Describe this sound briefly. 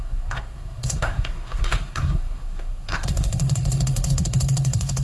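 Scattered clicks of a computer mouse and keyboard while drawing.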